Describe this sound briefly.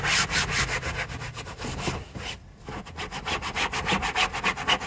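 A cleaning cloth rubbing back and forth over a car's fabric headliner in quick, rapid strokes, scrubbing the dirty headliner.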